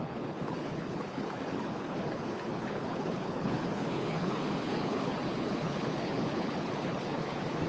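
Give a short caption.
Steady rush of ocean surf breaking and washing over rocks along the shore.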